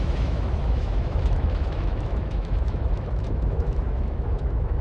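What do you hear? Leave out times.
Demolition charges firing in the explosive demolition of a power station's boiler house and chimney.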